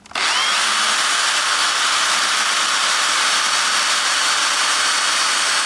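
Drill driver spinning up and running steadily as it drills a pilot hole through a castor mounting plate into a guitar amp cabinet.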